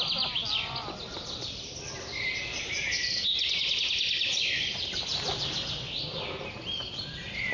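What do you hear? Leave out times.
Woodland birdsong: several small birds chirping.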